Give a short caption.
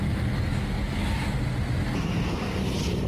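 Wind buffeting the microphone of a camera held at a moving car's window, over a steady rumble of road noise.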